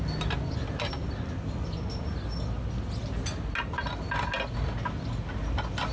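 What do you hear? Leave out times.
Scattered metallic clinks and knocks as a truck differential's carrier and ring gear are handled and set into the steel housing.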